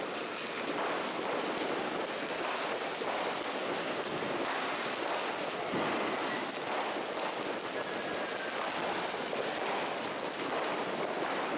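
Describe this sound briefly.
Dense, unbroken barrage of New Year's Eve fireworks and firecrackers going off all around: a near-constant crackle of bangs.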